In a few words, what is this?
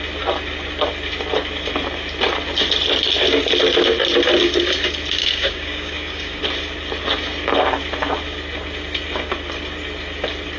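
footsteps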